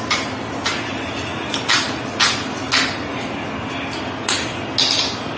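Irregular sharp crackling clicks, about ten in six seconds, as yellow PTFE thread-seal tape is pulled off its roll and wound tight around a threaded pipe fitting. A steady low hum runs underneath.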